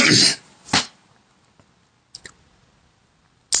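A man coughing into his hand: one longer cough at the start, then a short second cough about a second in.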